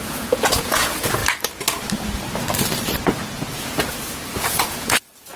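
Footsteps and scuffs of hikers scrambling over rocks, with scattered small clicks and knocks; a sharp click about four and a half seconds in, then the sound drops out briefly.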